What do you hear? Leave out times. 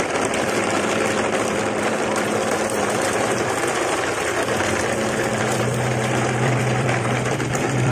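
Plastic toy dump trucks tied in a line, dragged by a string over gravel and concrete, their wheels and bodies rattling steadily.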